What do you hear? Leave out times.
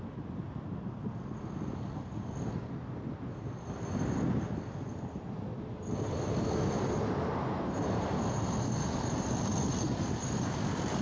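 Busy highway traffic: a steady rumble of engines and tyres, with several louder swells as vehicles pass.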